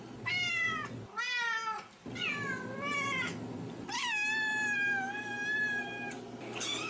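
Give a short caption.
A cat meowing over and over, about seven meows with pitch that slides up and down.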